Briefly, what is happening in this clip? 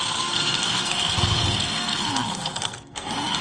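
Old electric blade coffee grinder grinding whole dried spices and peppercorns in two pulses. After a click.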